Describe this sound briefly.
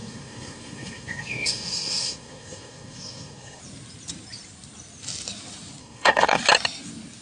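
Steel spoon clinking and scraping against a glass bowl and plate a few times while serving tamarind pickle.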